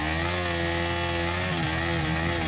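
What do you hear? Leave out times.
Yamaha VMAX's V4 engine held at high revs during a burnout, the rear tyre spinning in place.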